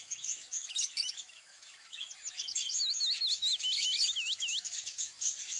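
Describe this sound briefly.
A flock of budgerigars chattering and warbling: a dense stream of quick chirps and fast rising-and-falling trills, broken by brief lulls.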